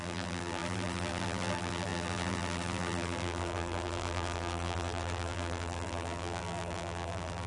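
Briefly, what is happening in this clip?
1951 Case V series tractor's four-cylinder engine running steadily.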